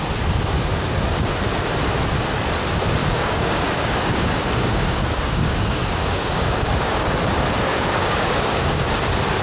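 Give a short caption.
Ocean surf breaking and washing up a sandy beach.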